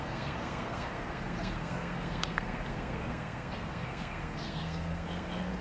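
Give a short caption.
Small birds chirping repeatedly over a steady low hum, with a few sharp clicks scattered through.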